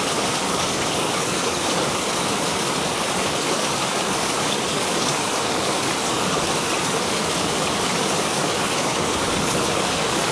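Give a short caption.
Steady rain falling, an even wash of many drops that holds at the same level throughout.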